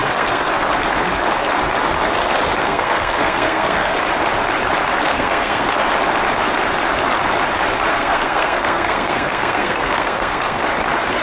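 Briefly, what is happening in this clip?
Audience applauding at the close of a performance.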